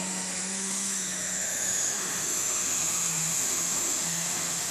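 Pulling tractor's engine running flat out under load during a pull, a loud steady drone with a high-pitched whine over it.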